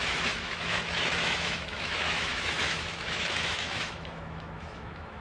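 Black plastic garbage bag rustling and crinkling in uneven surges as it is pulled open and handled, dying down about three and a half seconds in.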